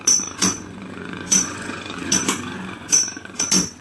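Two metal-wheeled Beyblade spinning tops clashing in a plastic stadium. About eight sharp metallic clinks come at irregular intervals, some ringing briefly, over the faint steady whir of the tops spinning on the stadium floor.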